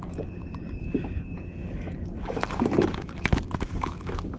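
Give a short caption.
Aboard a fishing kayak at sea.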